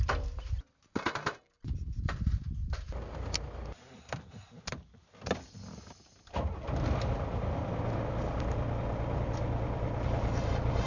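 Clicks, knocks and rustles of climbing into a monster truck's cab and handling its controls, then, about six and a half seconds in, the monster truck's engine running with a steady low drone.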